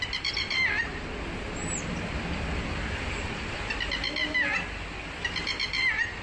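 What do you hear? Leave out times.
Red-wattled lapwing calling.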